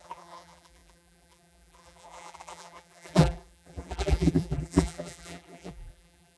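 Handling noise as sneakers are shifted about on a carpet: a sharp knock about three seconds in, then a couple of seconds of rustling and scraping.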